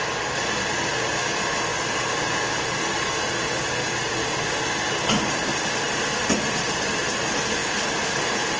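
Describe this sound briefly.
A commercial stainless-steel popcorn machine running with a steady, even whir while it discharges freshly popped corn down its chute.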